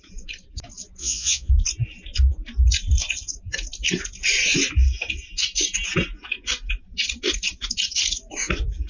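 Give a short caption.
Close-miked chewing and wet mouth sounds, with squelching as fingers tear curried meat off a large mutton bone, and a few low thumps.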